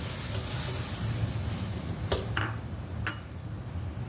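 Sauce boiling and sizzling in a wok around diced char siu while a metal spoon stirs it, clinking against the wok a few times a little past the middle.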